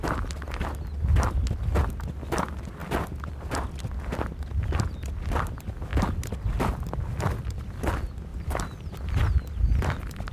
bei frankenheim - freies feld
Produktion: Deutschlandradio Kultur/Norddeutscher Rundfunk 2009